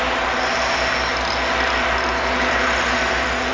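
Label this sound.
engine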